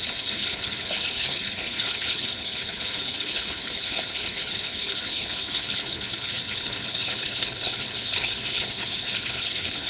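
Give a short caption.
Chicken searing in a 6-quart enameled cast iron Dutch oven: a steady, even sizzle as the first side browns before it is flipped.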